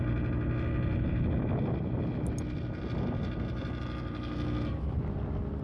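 Engine of a wooden fishing boat running steadily under way, a strong low hum with a higher whine over it that fades out about five seconds in. A few faint clicks.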